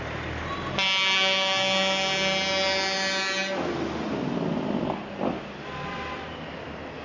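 Semi truck's air horn blown in one long blast of about three seconds, over the steady rumble of the diesel tractor-trailer rolling past; rougher engine noise follows briefly after the horn stops.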